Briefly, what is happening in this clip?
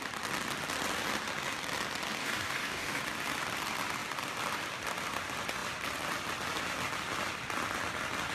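Long strings of firecrackers going off in a dense, continuous crackle of rapid pops.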